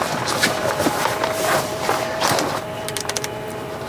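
Umbrella-style windshield sunshade being opened and pushed into place: its reflective fabric rustles and its frame gives off light clicks, with a quick run of small ticks near the end.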